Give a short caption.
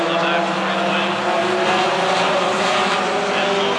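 Short tracker race cars' engines running hard on a dirt oval, several at once, their pitch rising and falling as the cars go down the straights and lift for the turns.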